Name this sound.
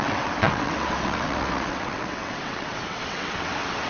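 traffic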